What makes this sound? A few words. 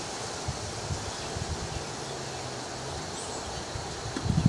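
outdoor ambience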